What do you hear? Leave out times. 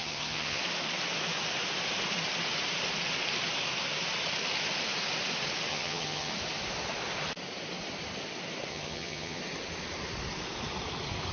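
Creek water rushing over rocks at the lip of a waterfall: a steady hiss of running water.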